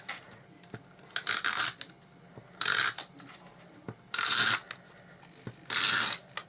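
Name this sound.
tape runner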